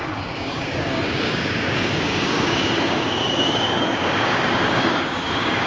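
Shockwave jet truck's three jet engines running on afterburner, a loud steady jet noise. A high whine comes in a little before halfway, and there is a single sharp bang near the end.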